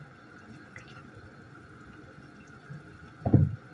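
Water bubbling in a pot of apple pieces and herbs as a wooden spatula stirs it, with a dull knock near the end.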